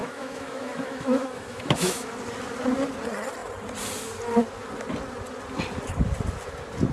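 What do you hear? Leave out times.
A honey bee colony humming steadily from an open hive, a layered drone that swells and fades as bees pass close. A few light knocks cut through it.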